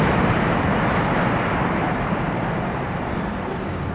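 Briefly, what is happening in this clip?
Eurostar Class 374 high-speed train running through the station at speed.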